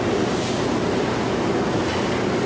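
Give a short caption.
High-speed bag palletising line running: a loud, steady mechanical din of motors and conveyors.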